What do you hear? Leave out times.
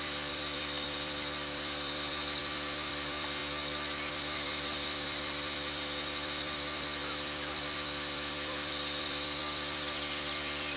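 Insects buzzing steadily in a high, shimmering chorus.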